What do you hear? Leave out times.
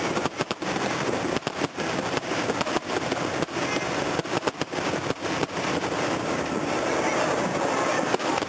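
Fireworks display: frequent, irregular bangs and cracks from aerial shells bursting, over a constant noisy crackling wash.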